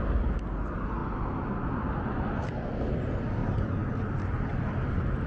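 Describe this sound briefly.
Road traffic on a busy multi-lane street: cars and trucks passing close by in a steady, loud wash of tyre and engine noise.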